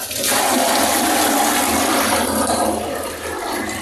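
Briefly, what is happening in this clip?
A bucket of water poured into a newly installed ceramic toilet bowl, rushing and splashing down the drain as a bucket-flush test of the installation.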